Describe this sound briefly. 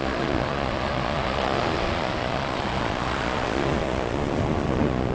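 Pacific surf breaking and washing up a sandy beach in a steady wash of noise.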